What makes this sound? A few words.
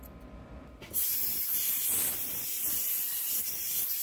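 air blow gun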